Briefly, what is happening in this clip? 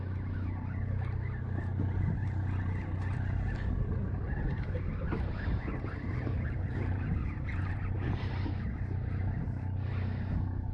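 Steady low hum of the party boat's engine under wind and water noise, with honking bird calls now and then.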